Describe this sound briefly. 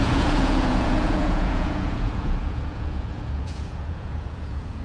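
Highway traffic with loaded logging trucks passing.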